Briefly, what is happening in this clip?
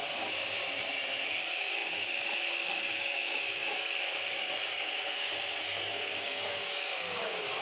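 Electric half-bag tilt concrete mixer running, its motor and drive giving a steady mechanical whirr with a constant whine.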